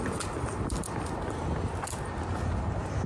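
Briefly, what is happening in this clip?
Footsteps on pavement, irregular hard clicks of shoes striking asphalt, over a steady low outdoor rumble.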